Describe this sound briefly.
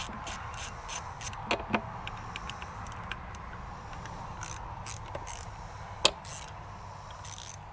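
Socket ratchet with an extension clicking in short runs, with pauses between, as a 10 mm bolt holding a four-stroke outboard's voltage regulator is backed out.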